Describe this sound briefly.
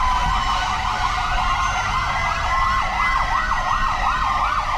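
Several emergency-vehicle sirens sounding at once.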